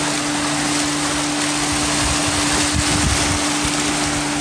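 Wind blowing on the microphone over open sea water, with a steady low drone of a boat engine under it. Two wind buffets thump a little after three seconds in.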